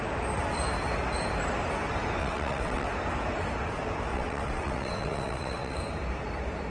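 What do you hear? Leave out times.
Metro train running through an underground station.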